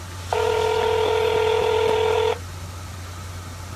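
Telephone ringback tone heard through the phone's speaker: one steady ring about two seconds long, starting about half a second in. It is the sign that the called line is ringing and has not yet been answered.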